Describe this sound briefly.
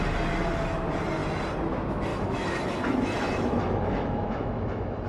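Class 60 diesel locomotive running light at low speed past the platform.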